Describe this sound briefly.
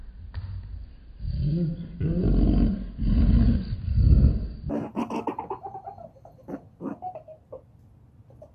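A pet rabbit grunting in agitation while being stroked, in short bursts between rustling handling noises.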